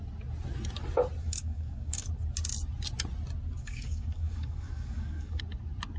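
Scattered light clicks and taps of small metal laptop parts and tools being handled on a workbench, the sharpest about a second in, over a steady low hum.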